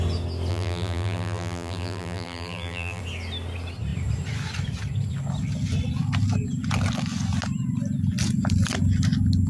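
Birds chirping over a low hum. From about three and a half seconds in, a banana leaf is handled and folded around a bundle of yardlong beans, with crinkling and rustling broken by scattered sharp clicks and crackles.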